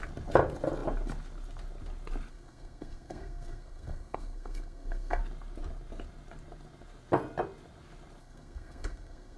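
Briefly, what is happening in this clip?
Chicken simmering and bubbling in sauce in a pan, with occasional knocks of a wooden spatula against the pan as it is stirred.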